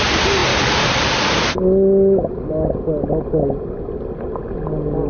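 Waterfall splashing into a rock pool: a steady rush that cuts off suddenly a little under two seconds in. It gives way to muffled sound from under the water: scattered clicks and taps, with a few short pitched hums.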